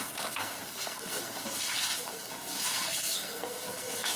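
Spiced broth boiling in a large aluminium pot around whole chickens, a steady liquid bubbling with faint ticks.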